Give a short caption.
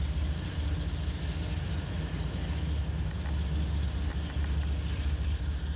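Diesel-electric freight locomotive engine running at close range: a loud, steady, deep drone.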